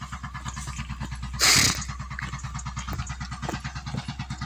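An engine running steadily with a fast, even beat, and one short loud rush of noise about one and a half seconds in.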